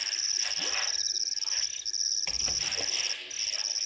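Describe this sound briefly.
Night chorus of frogs and insects at a waterhole.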